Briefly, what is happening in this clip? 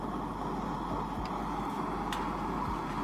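MAPP gas torch flame running steadily while brazing a leaking copper refrigerant tube with bronze rod.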